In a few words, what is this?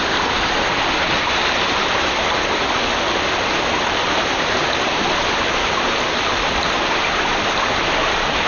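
stream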